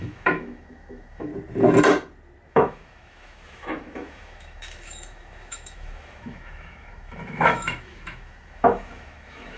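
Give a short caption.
Wooden clamp rails knocking and sliding on a wooden workbench, and small metal pins and bolts clinking as they are handled and pushed into the drilled holes. Irregular knocks and clicks, a few with a short metallic ring.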